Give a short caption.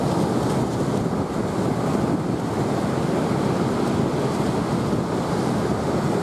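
Storm surf breaking and washing up a sandy beach, with strong wind blowing across the microphone. It is a continuous heavy roar of water and wind that swells and eases slightly from wave to wave.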